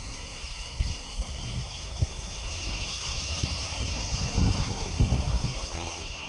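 FlyWing FW450 electric RC helicopter spooling up for takeoff: a high motor whine rising slowly in pitch while the rotor buzz builds. Low gusts of air buffet the microphone.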